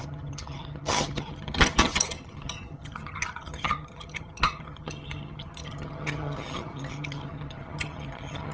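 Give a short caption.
Eating noodle soup: a metal spoon and chopsticks clicking and scraping against a ceramic bowl, and noodles being slurped and chewed, over a steady low hum.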